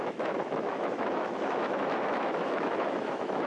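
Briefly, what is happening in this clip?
Strong wind rushing over the microphone with uneven gusts: the storm's inflow winds blowing in beneath the wall cloud.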